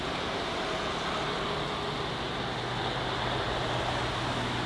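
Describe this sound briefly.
Airbus A330-300 airliner's jet engines at taxi power.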